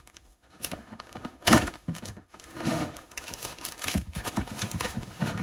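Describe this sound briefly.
Plastic packaging crinkling and cardboard inserts scraping and tapping as a doll's packaging is worked out of a cardboard box, in irregular clicks and rustles.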